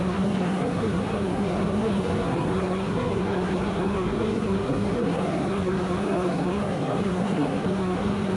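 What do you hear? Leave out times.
A steady mechanical hum with a low drone runs throughout.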